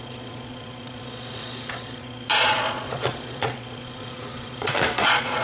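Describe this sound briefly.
Screwdriver work on the metal chassis of a DAT tape transport: irregular small metallic clicks and clinks as screws are driven and parts handled, with a few louder clatters. A faint steady low hum runs underneath.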